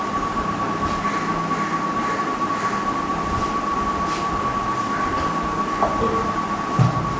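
Steady room background noise with a constant thin high whine, and a single low thump near the end.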